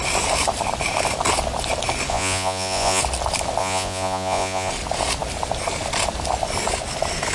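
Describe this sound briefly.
CRKT M21-04 folding knife's hollow-ground blade shaving curls down a stick of damp maple to make a feather stick: a steady run of short scraping strokes.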